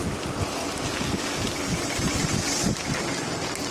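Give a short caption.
Wind buffeting the microphone of a camera on a moving bicycle: a gusty, uneven low rumble, with a few faint clicks over it.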